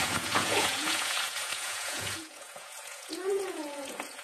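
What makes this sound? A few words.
frying onions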